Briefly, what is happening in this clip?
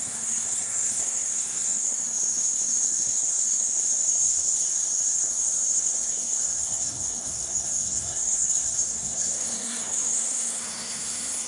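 Wood-Mizer LT15 band sawmill's 15 hp Kohler Pro-15 petrol engine running under load while the band blade saws a board lengthwise off a pine log, with a steady high whine over the engine.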